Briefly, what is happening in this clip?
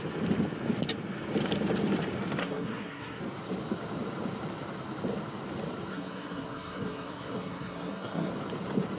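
A vehicle driving over lake ice, a steady low hum of engine and ice noise.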